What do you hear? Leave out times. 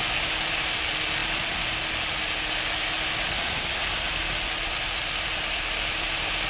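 Power tool resurfacing a steel shear blade: a steady, hissing grind that starts abruptly right at the outset and runs on without a break.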